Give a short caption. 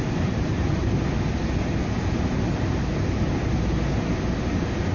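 Steady rumble of a commuter train coach running at speed, heard from inside the car: wheels rolling on the rails, with no breaks or rail-joint clicks standing out.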